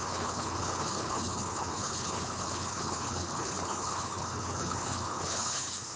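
Steady, loud drone of running machinery with an even low hum underneath; a short hiss swells briefly near the end.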